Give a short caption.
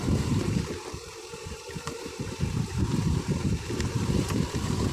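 Motorcycle engine running at low road speed as the bike rides over a rough, rocky dirt track, the sound rising and falling in loudness.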